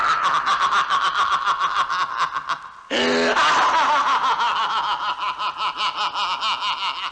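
High-pitched, cackling laugh in rapid, evenly spaced pulses. It comes in two long runs, broken by a short pause and a new breath about three seconds in.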